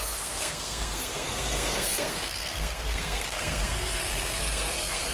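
Engines of several demolition-derby school buses running as the buses drive close by: a steady, loud rumble with hiss.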